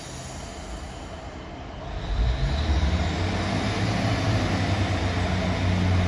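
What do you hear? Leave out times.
Diesel multiple-unit trains at a station platform.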